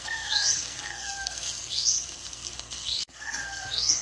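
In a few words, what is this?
rooster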